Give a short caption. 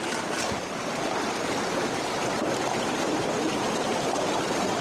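Shallow stream water rushing over rock at the foot of a waterfall.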